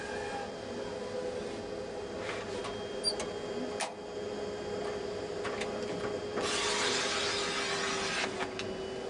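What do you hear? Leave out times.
Large-format HP roll-feed plotter printing a drawing.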